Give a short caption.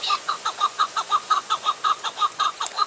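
Heavy wind buffeting the microphone with a few faint whistled notes.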